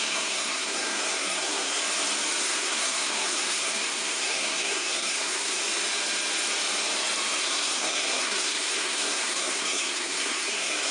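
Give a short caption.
First-generation Xiaomi Mi Robot Vacuum Cleaner running with a steady whir that stays even throughout.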